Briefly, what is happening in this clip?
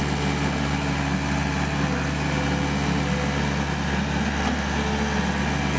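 Case 1845C skid steer's 4-390 four-cylinder diesel engine running steadily at an even speed.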